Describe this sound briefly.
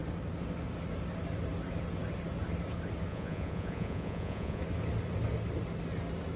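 Parked coach bus idling beside its open door: a steady low engine hum with one constant tone, over a general noise of voices and movement.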